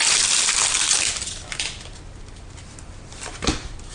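Clear plastic card sleeve crinkling as a thick trading card is worked out of it. The crinkling stops about a second in, and there is a single light tap later on.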